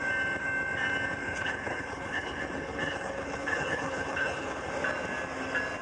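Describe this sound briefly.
VIA Rail passenger train passing: a diesel locomotive and its cars rolling by.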